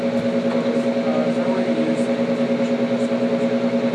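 A steady two-note electrical hum with faint, indistinct voices murmuring in the room.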